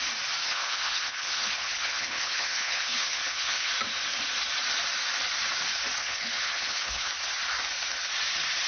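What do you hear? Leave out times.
Salmon steaks and heads pan-frying in hot oil with onions and ginger: a steady sizzle, with occasional light knocks and scrapes of metal tongs turning the pieces in the pan.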